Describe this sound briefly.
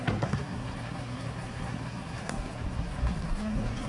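John Deere 317G compact track loader's diesel engine running steadily, with a couple of sharp knocks.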